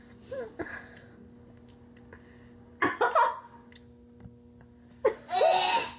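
A girl's short vocal "uh" about two and a half seconds in, then a burst of laughter starting near the end. A faint steady hum lies underneath.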